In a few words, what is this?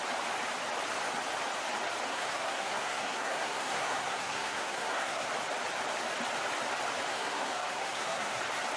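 boat wake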